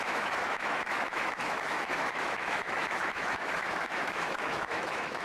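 Audience applauding steadily, the dense clapping cutting off suddenly right at the end.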